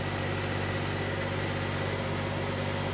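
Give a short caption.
Compact tractor engine running steadily at a constant speed while the tractor drives along, a level, even hum.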